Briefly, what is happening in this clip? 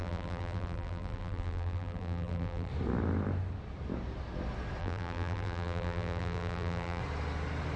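Big-rig semi truck diesel engines running as the trucks pull away.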